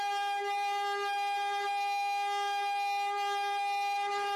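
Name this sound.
horn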